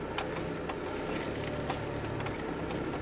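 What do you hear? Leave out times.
Off-road 4x4 engine running at low speed, heard from inside the cabin as a steady drone, with a few short knocks and scrapes as the vehicle crawls over rough ground.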